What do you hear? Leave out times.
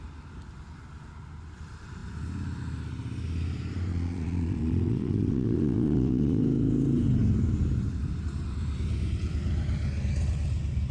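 Road traffic running by, a steady low engine rumble.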